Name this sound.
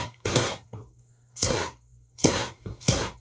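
blowtorch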